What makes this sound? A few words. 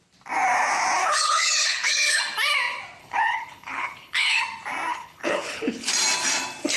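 dog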